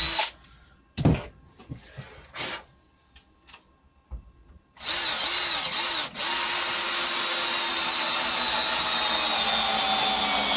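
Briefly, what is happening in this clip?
Cordless drill working into the joint of a pine bracket's curved brace: three long runs of the motor with short on-off trigger bursts between them. In the last long run the whine falls slowly in pitch.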